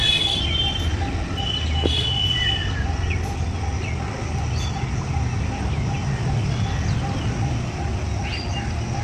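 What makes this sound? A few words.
bird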